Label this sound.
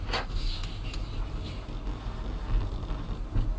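car interior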